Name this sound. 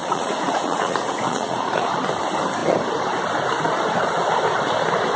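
stream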